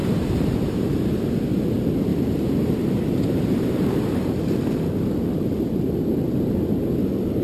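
Steady low rumble of wind buffeting a GoPro microphone, mixed with breaking and washing ocean surf.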